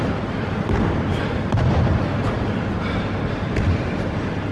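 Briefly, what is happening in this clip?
Box step-ups.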